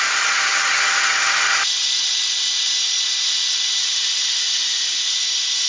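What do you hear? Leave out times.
Portable band saw, mounted upright, running and cutting through a thin-walled steel tank: a steady hissing rasp with a faint whine.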